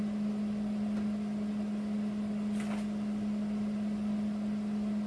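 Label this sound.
hammer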